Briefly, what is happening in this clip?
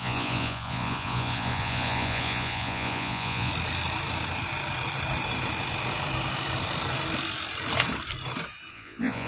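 Construction machinery from the neighbouring building site running steadily.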